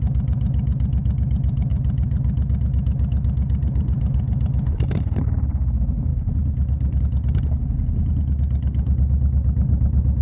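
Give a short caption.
Honda Fury's V-twin running through a Cobra Speedster Swept aftermarket exhaust as the motorcycle is ridden at low speed.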